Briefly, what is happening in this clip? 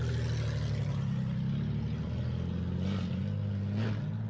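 1972 Datsun 240Z's freshly rebuilt inline-six running steadily at a loud, even idle.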